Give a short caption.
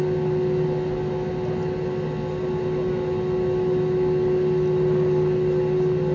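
Airbus A320's jet engines heard from inside the cabin as the airliner taxis after landing.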